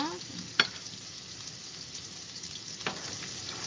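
Julienned carrots sizzling in oil in a nonstick wok, a steady high hiss. A few sharp clicks sound over it, about a second in and again near three seconds.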